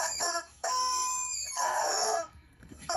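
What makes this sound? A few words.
squeaky toy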